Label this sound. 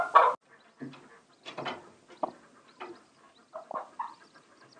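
chicken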